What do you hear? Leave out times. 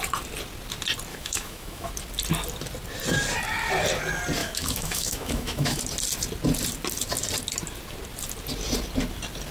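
A person chewing food with many small wet clicks and smacks, eating rice and fish curry by hand.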